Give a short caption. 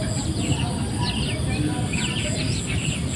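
Small birds giving many short chirps and quick sweeping calls, over an evenly pulsing high buzz and a low, steady rumble.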